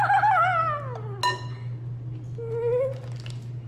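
A girl's high-pitched squeal, wavering and sliding down in pitch over about a second and a half, followed by a sharp ringing clink and, near three seconds in, a short softer vocal sound.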